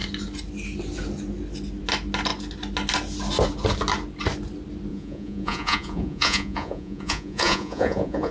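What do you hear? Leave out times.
Light clicks and taps of hard plastic model-kit parts being handled and pressed together as the seat is fitted onto its locating notches on the cab floor.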